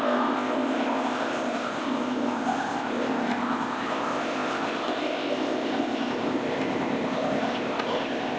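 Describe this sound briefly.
A pack of Legends race cars, each with a Yamaha motorcycle engine, racing around a dirt oval. Many engines run hard at once, their pitches rising and falling as the cars speed up and slow down.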